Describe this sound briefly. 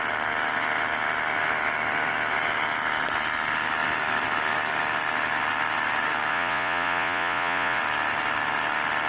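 Paramotor engine and propeller running steadily in flight, a constant drone.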